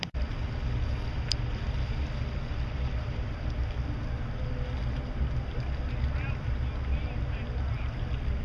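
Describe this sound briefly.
Outboard motors of bass boats idling at low speed, a steady low rumble.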